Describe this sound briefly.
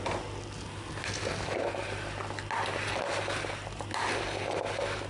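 Large spoon stirring boiled chickpeas and potato cubes in a plastic bowl.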